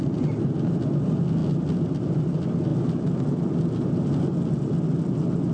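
Jet airliner's engines at takeoff thrust during the takeoff roll, heard from inside the passenger cabin as a loud, steady low rumble.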